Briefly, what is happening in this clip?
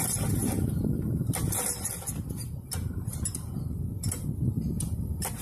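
Small diesel water-pump engine converted to run on LPG being turned over by hand to start.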